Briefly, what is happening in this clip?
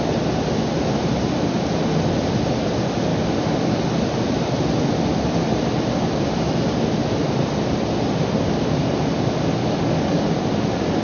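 Steady, even rushing noise with no rhythm, tones or knocks, heaviest in the low-middle range: the ambient drone of a large industrial building.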